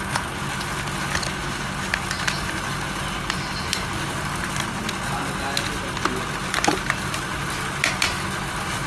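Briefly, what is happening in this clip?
Scattered clicks and knocks of a 12V cordless drill and its battery pack being handled, with no motor running.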